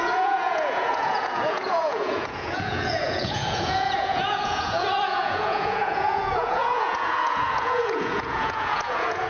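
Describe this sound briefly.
Live basketball game sounds in a reverberant gym: a ball bouncing on the court, sneakers squeaking on the floor in short gliding chirps, and players' voices.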